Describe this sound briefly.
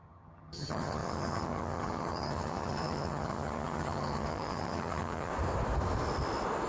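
Three short, sharp knocks.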